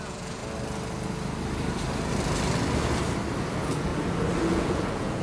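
Steady street traffic noise: a low rumble of passing vehicle and motorcycle engines, with faint voices in the background.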